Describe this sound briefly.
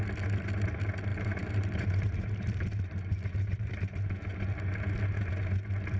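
Steady, loud rumble of a race vehicle running down a paved road, heard from a camera mounted on its nose, with no clear rise or fall in pitch.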